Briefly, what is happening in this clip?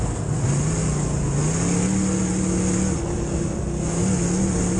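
Midwest Modified dirt-track race car's V8 engine heard from inside the car at racing speed.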